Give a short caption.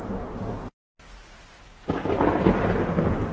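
Thunder rolling in long, deep rumbles with a rain-like hiss beneath.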